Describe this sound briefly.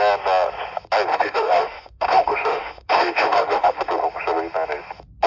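Air traffic control radio voice transmissions received on an AM airband frequency and played through the small speaker of a Yaesu FT-60 handheld transceiver, with a thin, narrow-band radio sound.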